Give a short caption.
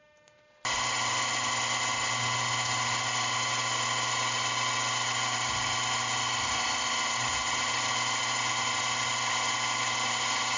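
Milling machine running a face mill across an aluminium block.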